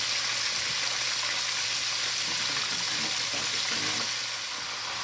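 Chicken wings deep-frying in hot grease in a cast iron pot, a steady hissing sizzle that eases slightly about four seconds in.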